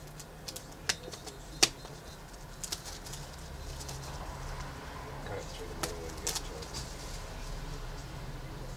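Plastic shrink wrap being torn and peeled off a cardboard trading-card box: crinkling and rustling with a few sharp clicks, the loudest about one and a half seconds in.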